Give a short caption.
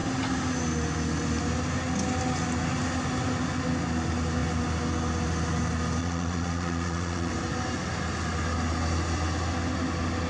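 Diesel engines of crawler excavators running steadily while digging, a continuous hum with a few held tones.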